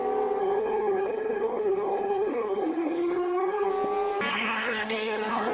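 Racing motorcycle engine at high revs, its pitch sliding slowly down for about four and a half seconds with a couple of brief blips, then jumping abruptly to a higher note that climbs slowly.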